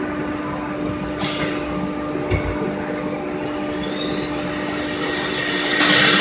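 CNC router with a steady machine hum: a short hiss and a thump, then its spindle motor spins up with a rising whine. About five and a half seconds in, the sound jumps to a much louder rush as the bit starts into the board.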